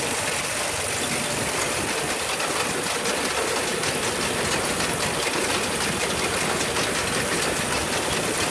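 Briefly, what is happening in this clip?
Tractor engine idling steadily.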